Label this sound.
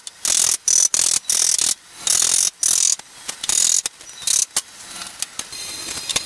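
scraping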